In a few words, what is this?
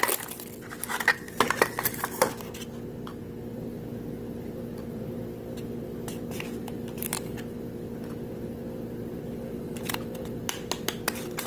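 foil wrapper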